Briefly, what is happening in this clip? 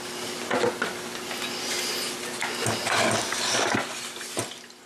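Handling noises from a Husqvarna 572 XP chainsaw body and its plastic and metal parts on a wooden workbench.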